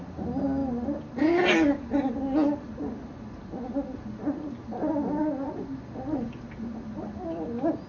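Seven-week-old Chihuahua puppies growling and whining in short, wavering bouts as they play-fight, with one louder, sharper cry about a second in.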